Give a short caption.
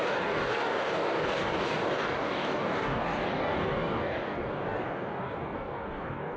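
Boeing 787 Dreamliner's twin turbofan engines at takeoff thrust as the airliner lifts off and climbs away.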